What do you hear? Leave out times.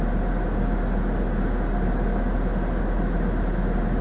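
Automatic tunnel car wash heard from inside the car through a dash cam's microphone: a loud, steady rumble of water spray and spinning wash brushes scrubbing over the car's body and windshield.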